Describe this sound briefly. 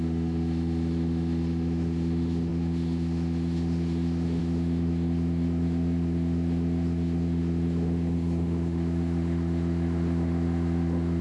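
Small outboard motor pushing an inflatable boat, running at a steady, unchanging speed.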